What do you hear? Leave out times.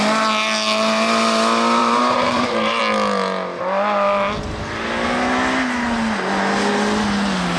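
Rally car engines revving hard and climbing through the gears, the pitch dropping away again and again on lift-off and downshifts for the bends, with tyre squeal.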